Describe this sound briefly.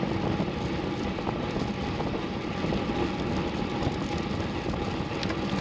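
Steady wind rush over a bike-mounted action camera's microphone, mixed with tyre noise on asphalt, as a road bike rolls at about 20–25 mph.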